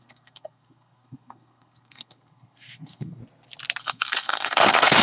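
Foil wrapper of an Upper Deck Ice hockey card pack being torn open and crinkled: a few faint ticks of handling, then a dense crackling for about two seconds near the end.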